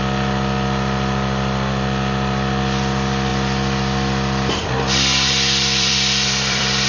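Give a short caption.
Hypertherm Powermax30 AIR plasma cutter with its built-in air compressor running as a steady hum throughout.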